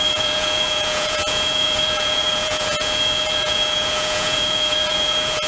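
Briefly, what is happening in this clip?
UDM-2216 three-axis CNC machining centre milling a pocket in a metal plate with an end mill: steady spindle and cutting noise.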